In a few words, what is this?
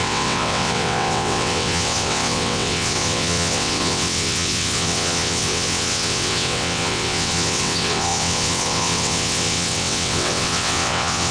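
water tap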